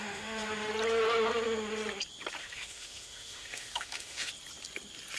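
A flying insect buzzing close by, a steady hum that cuts off suddenly about two seconds in. Then a few faint scattered splashes and squelches of capybaras wading through mud at the water's edge.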